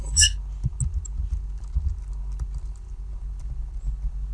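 Typing on a computer keyboard: scattered light key clicks.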